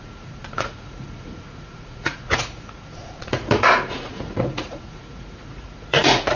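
Plastic CD jewel case handled and opened, a series of short hard plastic clicks and clacks. The disc is then snapped free of the tray's centre hub, the loudest click, about five and a half seconds in.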